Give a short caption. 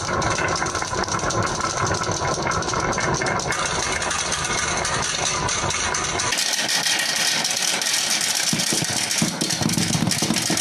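Dozens of glass marbles rolling down a wooden wavy-groove marble run: a dense, continuous clatter of marbles clicking against each other and the wood over a low rumble.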